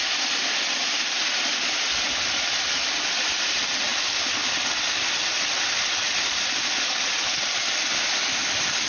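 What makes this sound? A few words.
waterfall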